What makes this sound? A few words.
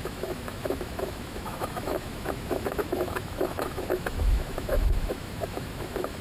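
payload box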